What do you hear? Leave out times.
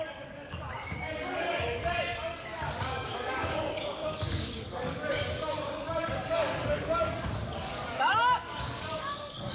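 A basketball game on a hardwood gym floor: the ball bouncing as it is dribbled, many short sneaker squeaks, and players' and spectators' voices echoing in the large hall.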